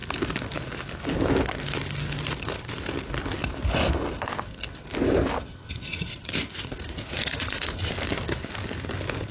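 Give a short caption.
Blocks of dyed gym chalk crushed and crumbled between the fingers: irregular crunching and gritty crumbling, with a few sharp cracks as pieces snap.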